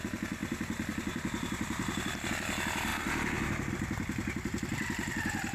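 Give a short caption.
Pit bike engines running.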